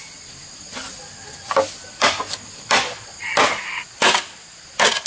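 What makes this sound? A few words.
machete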